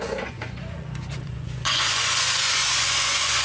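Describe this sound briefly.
Handheld electric angle grinder with a cutting disc cutting through a square steel tube. Light handling clicks come first.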